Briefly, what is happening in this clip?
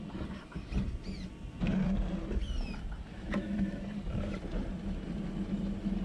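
Electric motor and geared drivetrain of a Traxxas TRX-4 RC crawler running at a steady low throttle with an even hum, as it crawls over rubble and wood.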